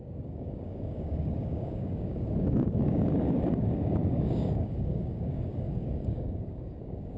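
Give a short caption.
Wind buffeting an action camera's microphone in paraglider flight.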